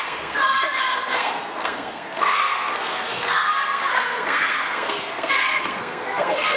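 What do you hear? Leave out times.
A girls' cheer squad shouting a cheer while the crowd yells and cheers.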